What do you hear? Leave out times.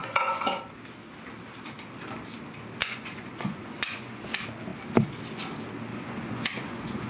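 Irregular clinking and knocking of hard objects being handled.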